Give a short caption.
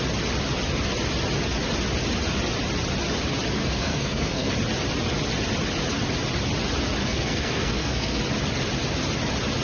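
Steady rain falling on a wet wooden deck and its puddles, an even hiss that holds at one level.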